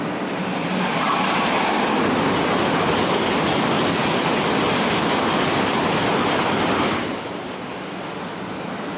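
N700S Shinkansen bullet train passing through a station at high speed without stopping. A rushing noise swells over about two seconds, holds loud for about six seconds as the train goes by, then drops off abruptly near the end.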